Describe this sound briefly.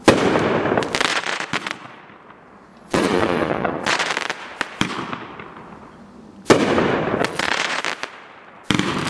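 500-gram consumer fireworks cake (Velociraptor) firing its mortar shots one after another.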